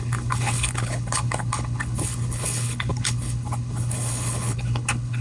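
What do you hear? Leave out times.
Small handling noises of a fountain pen being taken apart and its nib wiped in a paper tissue: light clicks and taps with bursts of tissue crinkling.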